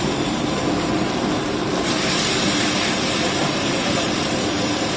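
Steady roar of a high-flame commercial gas wok burner with the Manchurian gravy in the flaming wok sizzling and steaming; the high hiss grows stronger about two seconds in.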